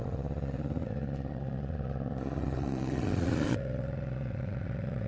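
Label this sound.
motorcycle engine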